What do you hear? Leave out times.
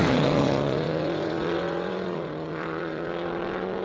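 Hennessey HPE1000 Jeep Trackhawk's supercharged 6.2-litre V8 at full throttle, its revs climbing and dropping back at each upshift several times in a row. A long steady stretch of engine noise with a high whine follows.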